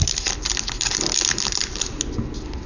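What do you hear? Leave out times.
Foil wrappers of Panini NHL Certified hockey card packs crinkling in the hands and being torn and cut open, in repeated bursts of crackle.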